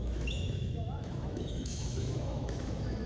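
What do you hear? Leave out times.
Badminton doubles play on a hardwood gym floor: short, high sneaker squeaks and sharp racket strikes on the shuttlecock, over a steady low hum and the voices of players on nearby courts, echoing in a large hall.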